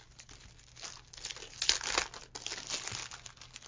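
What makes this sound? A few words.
foil wrapper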